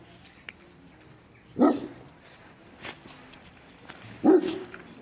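A dog barking behind a fence: single barks, one about every two to two and a half seconds.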